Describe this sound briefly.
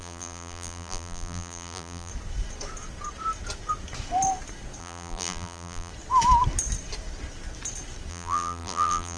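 Birds singing: short warbling whistled notes in small groups of two to four, over faint high chirps that recur throughout.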